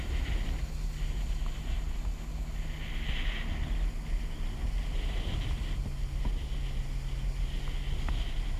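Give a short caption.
Jet ski engine running under way at speed, its drone shifting in pitch a few times as the throttle changes, over a steady hiss of wind and water spray.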